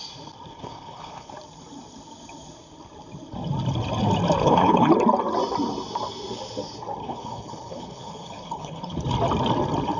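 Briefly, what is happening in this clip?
A diver breathing through a scuba regulator underwater: a hiss on each inhalation.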